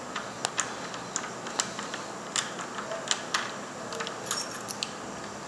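Irregular light clicks and taps, roughly two or three a second, over a steady low hiss.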